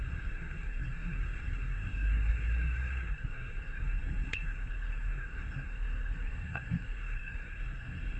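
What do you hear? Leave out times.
Yamaha FZ6R's inline-four engine running steadily.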